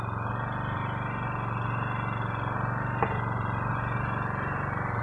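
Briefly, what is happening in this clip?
Engine aboard a fishing boat running with a steady, even hum.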